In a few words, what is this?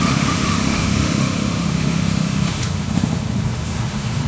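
motorcycle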